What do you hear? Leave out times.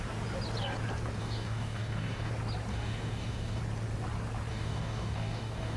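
Small birds chirping in many short, quick notes over a low steady hum.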